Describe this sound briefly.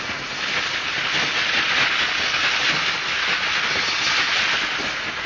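Percussion in a live performance.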